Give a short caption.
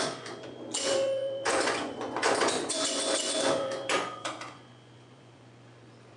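A 1974 Bally Champ electromechanical pinball machine in play: rapid bursts of clattering from its relays, solenoids and score reels, mixed with ringing scoring tones.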